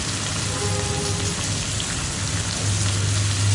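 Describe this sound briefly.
Sliced onion sizzling steadily in hot sesame oil in a heavy-bottomed kadai.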